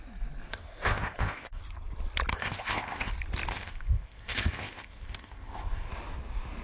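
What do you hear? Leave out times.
Seawater splashing and rushing over a GoPro camera housing at board level while surfing, over a constant low rumble of water and wind buffeting the camera.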